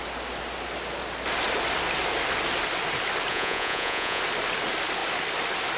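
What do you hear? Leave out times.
Shallow river water rushing steadily over rocks and riffles.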